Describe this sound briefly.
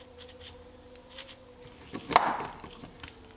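Small metal clicks and knocks as slip-joint pliers grip and work the rusted pivot of an old hand-forged drawing compass.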